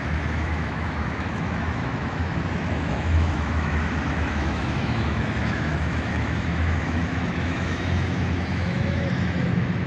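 Steady outdoor town ambience: an even hiss with the low rumble of road traffic, which swells somewhat near the end.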